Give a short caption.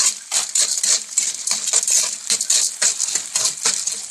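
Unpopped popcorn kernels stirred around a pan with a metal spatula: a steady, dense rattle of kernels clicking and scraping against the pan, with a hiss underneath. The kernels are still heating and have not begun to pop.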